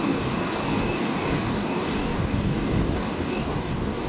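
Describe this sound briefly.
Steady drone of aircraft engines running, a continuous noisy rumble with no breaks.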